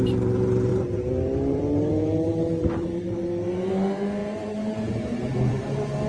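Motorcycle engine running under way. It holds a steady note, then rises slowly in pitch from about a second in as the bike accelerates.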